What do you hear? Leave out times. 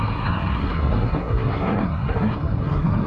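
Bikonit MD750 fat-tyre electric bike riding along a gravel road, heard from a handlebar-mounted camera: a loud, steady rumble of wind buffeting the microphone and tyres rolling over gravel.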